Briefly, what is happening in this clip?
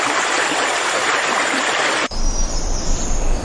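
Edited nature soundscape in three sections. First, birds chirp over a steady high-pitched tone.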